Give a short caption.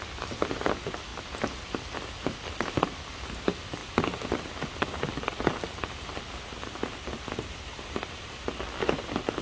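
Steady rain falling through trees onto wet ground and puddles.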